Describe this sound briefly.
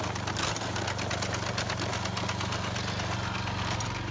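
Walk-behind rice binder (reaper-binder) running under load through standing rice: its small single-cylinder engine hums steadily.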